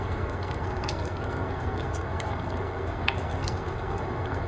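Calico cat licking Churu paste from a squeeze tube: faint, irregular wet clicks of the tongue over a steady low hum.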